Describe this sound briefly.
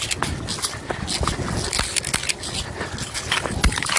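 Airsoft HK USP pistol firing several shots, each a sharp snap.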